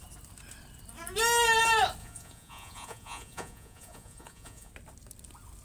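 A goat bleats once, a single wavering call lasting just under a second, about a second in.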